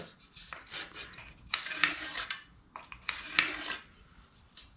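Carpenter's pencil drawn along a speed square on a pine board, scratching the wood in two longer strokes about two and three and a half seconds in, with shorter scrapes of the square being set on the board before them.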